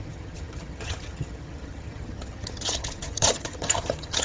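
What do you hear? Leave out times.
Clear plastic trading-card pack wrappers crinkling and tearing as packs are opened by hand, in six or so short bouts with quieter stretches of card handling between them.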